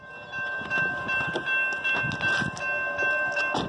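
Railroad grade-crossing warning bell ringing steadily as the crossing signal activates for an approaching train, with a few sharp irregular thumps over it.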